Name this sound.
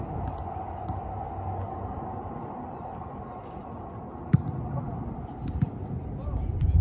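soccer ball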